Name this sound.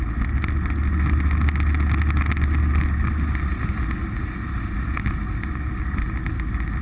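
UTV engine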